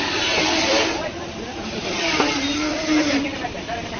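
Indistinct background voices with wavering pitch over a steady hiss of street and traffic noise.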